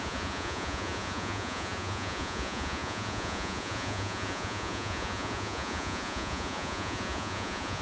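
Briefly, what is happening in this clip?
Steady rush of water from an artificial sheet-wave machine, a thin layer of water pumped fast up the wave ramp, with an uneven low rumble underneath.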